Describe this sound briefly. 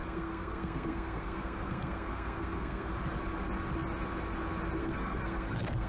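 Steady machine hum and hiss, like a computer fan or room noise picked up by the microphone.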